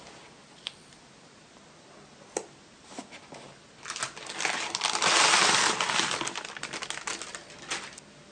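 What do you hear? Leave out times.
Folded card-paper gift box being handled: a few light taps.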